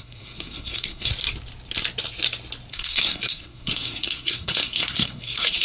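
Crinkling and tearing of the white protective wrap as it is peeled off a laptop's USB-C power adapter, in irregular bursts that grow busier about halfway through.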